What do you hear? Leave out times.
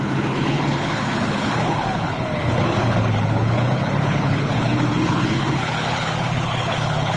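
Main battle tank driving over muddy ground, its engine running steadily under load. The engine note wavers up and down a little, and the sound changes abruptly a few times.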